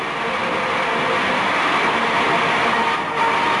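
Large audience applauding steadily as a finalist is named.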